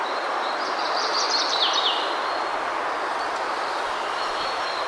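Steady wind rushing through tall grass. About one and a half seconds in, a bird calls briefly: a quick cluster of high notes ending in a few short falling ones.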